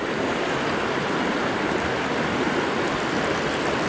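Flowing river water, a steady rushing that fades in at the start.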